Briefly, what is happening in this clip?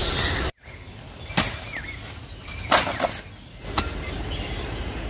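A large kitchen knife blade stabbing into grassy soil to dig it.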